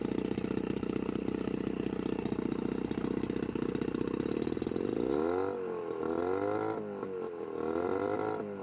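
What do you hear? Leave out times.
Johnson 9.9 hp Sea-Horse two-stroke, two-cylinder outboard running steadily on a stand, fed cooling water from a garden hose at the lower unit.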